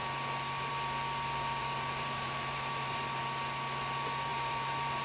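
Creality Ender 3 3D printer running its change-filament routine: a steady fan hum with a constant whine from the extruder stepper motor driving the filament through the hot end and back out.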